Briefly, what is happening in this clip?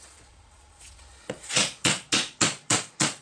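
A small ball-peen hammer striking a cold chisel wedged into the gap between a steering knuckle and its kingpin head, metal on metal, to widen the gap.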